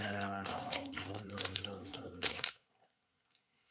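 A man's long, drawn-out vocal sound of admiration, one steady low note held for about two and a half seconds that falls slightly before stopping, over the crinkling of a plastic foil toy wrapper.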